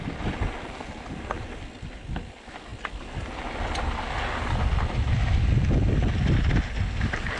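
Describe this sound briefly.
Wind buffeting the microphone.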